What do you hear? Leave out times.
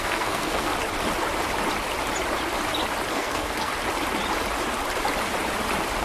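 Water in a stream flowing steadily and evenly.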